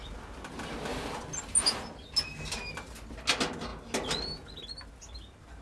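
Canaries giving short, high chirps and calls, with a few loud scratchy, fluttering bursts of noise, the loudest about one and a half seconds in and another about three seconds in.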